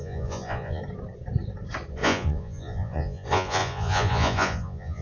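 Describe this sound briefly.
Scattered light clicks and knocks of metal and plastic as a presser foot is unclipped and taken off a sewing machine.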